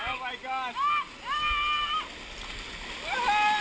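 High-pitched excited yells from people riding inner tubes into rushing water: a quick string of short cries, then two long held whoops, over the rush and splash of the river.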